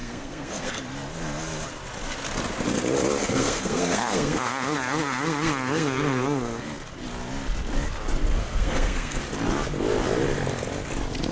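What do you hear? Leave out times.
Enduro motorcycles revving hard as they ride past one after another on a dirt track, the engine pitch rising and falling with the throttle.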